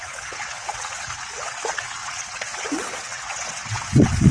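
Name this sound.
sluice water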